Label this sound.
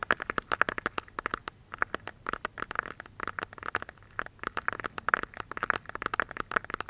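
plastic tapping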